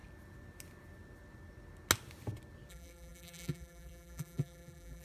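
Plastic action figure being handled as its head is swapped: a handful of small sharp plastic clicks and taps, the loudest a little over one and a half seconds in, as one head comes off and the masked head is pushed onto the neck peg.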